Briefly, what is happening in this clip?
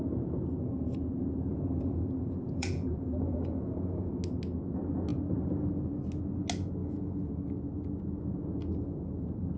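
Metal lightsaber hilt parts being handled, over a steady low hum. There are a few sharp clicks early on.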